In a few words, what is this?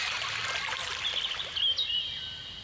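rain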